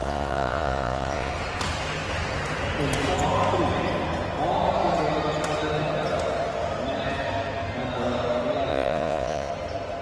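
Busy badminton hall ambience: a murmur of many voices over a steady low hum, with sharp knocks of rackets hitting shuttlecocks from the courts every second or so.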